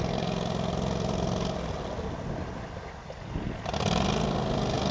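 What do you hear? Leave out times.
Argo Avenger amphibious UTV's engine running steadily as the vehicle pushes through reeds.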